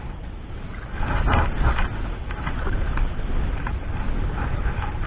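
Spinning reel being cranked in, with irregular clicking and rustling that starts about a second in, over low handling noise.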